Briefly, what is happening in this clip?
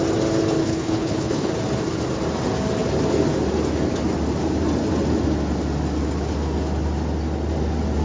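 Combine harvester running while cutting paddy rice: a steady, loud engine drone with fast clattering from the cutting header and reel.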